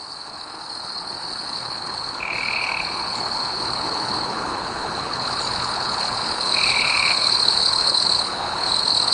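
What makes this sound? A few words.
insects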